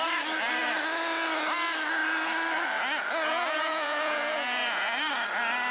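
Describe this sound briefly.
Small two-stroke nitro glow engine of a 1/8-scale RC truggy running hard, its high-pitched buzz rising and falling constantly as the throttle is worked.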